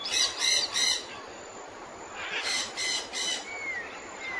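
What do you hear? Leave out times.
Birds chirping and calling.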